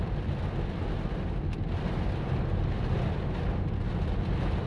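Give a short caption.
Heavy rain beating on the roof and windshield of a moving car, heard inside the cabin as a steady rush over a deep road rumble.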